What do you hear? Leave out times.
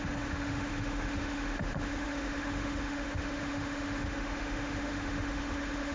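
Steady electrical hum from the recording setup, with a few sharp computer mouse clicks.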